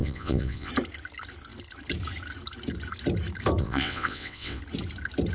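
Irregular gurgles and drips of water from central-heating pipework opened at a three-port valve, the draining flow nearly stopped.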